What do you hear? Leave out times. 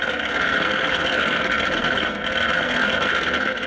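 Inverted roller coaster train being hauled up its chain lift hill: a loud, steady mechanical clatter from the lift.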